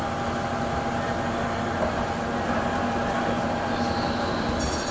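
Tatra KT4D tram running along the track: a steady rumble with a constant hum, and a brief high squeal near the end.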